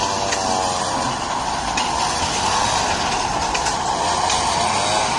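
Steady engine drone, its pitch slowly wavering up and down, with a few faint clicks.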